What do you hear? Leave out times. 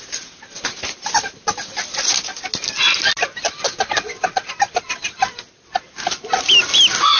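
Malaysian Serama bantam chickens clucking and calling, with short high chirps scattered throughout.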